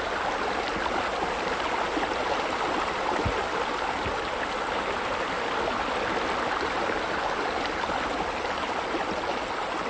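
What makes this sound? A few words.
water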